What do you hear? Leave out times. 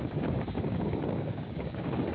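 Wind buffeting the microphone of a moving motorcycle, mixed with the bike's running engine and road rumble.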